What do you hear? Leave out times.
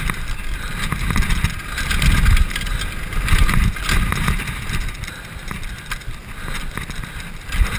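Downhill mountain bike ridden fast over a rough dirt trail: tyres on dirt and a steady rattle of the bike, with frequent knocks and several louder jolts over bumps.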